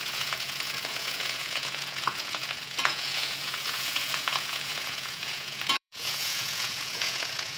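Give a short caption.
Chicken fried rice sizzling in a black wok on low flame while a steel ladle stirs and scrapes through it, with light clicks of the ladle against the pan.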